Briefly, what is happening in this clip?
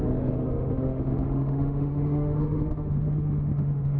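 Motorcycle engine and exhaust heard from on board while riding.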